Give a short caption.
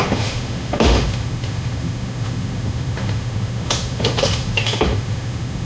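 A diamond painting canvas on its backing board being worked into a brushed-silver picture frame: rustling scrapes and light knocks as the edges are pressed down into the frame.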